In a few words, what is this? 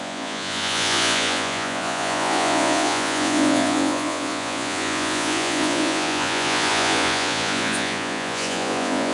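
vehicle engine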